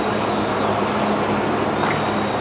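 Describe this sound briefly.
Small birds chirping in a few short runs of high notes, over a steady low hum and outdoor background noise.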